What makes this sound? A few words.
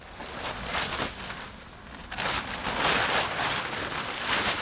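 plastic tarp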